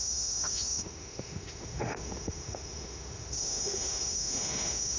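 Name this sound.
insects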